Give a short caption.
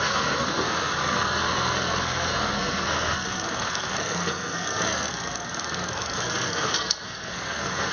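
Escorts backhoe loader's diesel engine running steadily at work clearing brick rubble, mixed with passing road traffic.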